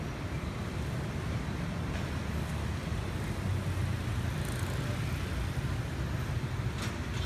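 City street traffic: motor scooters and cars passing with a steady low engine rumble. A short high tone sounds near the end.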